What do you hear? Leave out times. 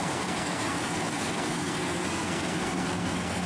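Kubota crawler combine harvester running steadily with its diesel engine and threshing machinery working, a continuous even drone.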